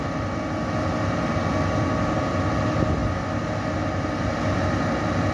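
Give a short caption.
Putzmeister truck-mounted concrete boom pump's diesel engine running steadily with a continuous high hydraulic whine while the boom is worked, as the newly repaired boom cylinders are put through their movements.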